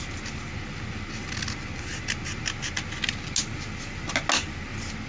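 Scissors cutting a paper sticker sheet: faint light ticks of handling, then two sharp snips about a second apart a little past the middle.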